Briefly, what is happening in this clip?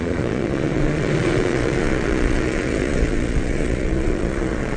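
Ocean surf breaking and washing in a steady roar, with a few low, steady tones underneath.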